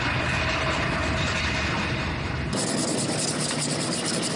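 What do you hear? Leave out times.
Hand sanding and rubbing on a Jeep Wrangler's front fender, scuffing the bare repair area to prepare it for body filler. It comes in several stretches of steady scratchy rubbing that change abruptly at cuts.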